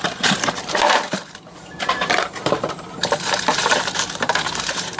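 Packaged snack bars and cardboard snack boxes being dropped and set into a clear plastic storage bin on a countertop: a run of knocks, clatter and packaging rustle, with a sharp knock at the start and another about a second in.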